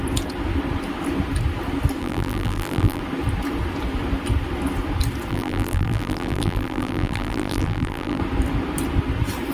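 Fingers squishing and kneading rice with ripe mango pulp and potato-paneer curry on a steel plate, with wet chewing and many small irregular clicks and smacks.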